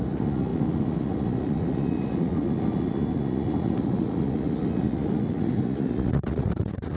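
Steady loud roar heard from inside the cabin of a Boeing 767-300 as it lands and rolls along the runway: jet engine and airflow noise, with a few sharp knocks and brief dips in level near the end.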